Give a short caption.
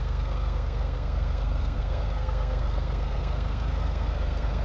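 1978 Ford County 4600 Four tractor's 3.3-litre three-cylinder diesel engine running steadily under load, pulling a two-furrow mounted plough, with a few short knocks.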